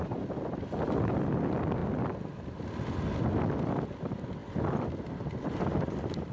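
Wind buffeting the microphone of a moving scooter, rising and falling in gusts, with the scooter's running and road noise underneath.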